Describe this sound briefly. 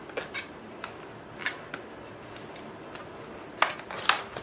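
Long latex balloon being squeezed and pressed by hand, giving soft rubbing and handling noises with a few short sharp rubs of latex.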